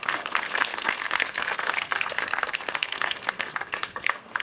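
A small crowd applauding with dense hand claps that thin out and fade near the end.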